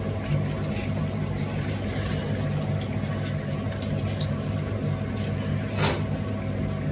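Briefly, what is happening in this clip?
Shower water running in a bathtub: a steady low hum, with a few drips and small splashes now and then.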